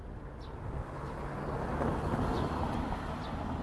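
A car (a Mercedes-Benz E-class wagon) drives past close by. Its engine and tyre noise swells to a peak a little past halfway, then fades as it moves away.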